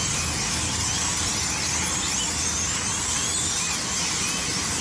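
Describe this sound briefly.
Several slot cars racing on a large multi-lane track, their small electric motors whining high and rising and falling in pitch over and over as they accelerate and brake around the circuit.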